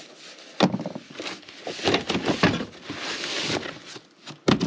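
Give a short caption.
A cardboard box being torn open and its packaging handled: irregular bursts of ripping cardboard and crinkling plastic wrap, with a few sharp clicks, as a boxed swivel trailer jack is unpacked.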